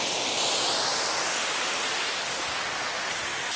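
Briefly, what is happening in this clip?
Waterfall rushing: a steady noise of falling water with no pauses.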